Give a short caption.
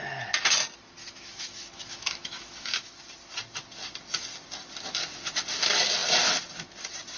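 Foam blocks being rubbed, squeezed and pushed by hand into the gaps between plastic-cased batteries, with irregular scraping and rubbing and scattered knocks and clicks against the cases and metal hold-down bars. A faint steady hum runs underneath.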